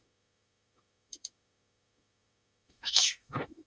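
Computer mouse clicking: two faint clicks just over a second in, then two louder clicks near the end, with quiet between.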